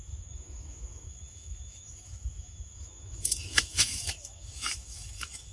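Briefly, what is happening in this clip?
A steady high insect trill.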